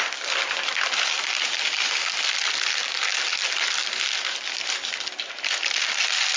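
Plastic bag of dry brownie mix crinkling as it is tipped and shaken, the powder pouring out into a plastic mixing bowl. The crackling is loudest at the start and keeps up with many fine ticks, easing briefly near the end.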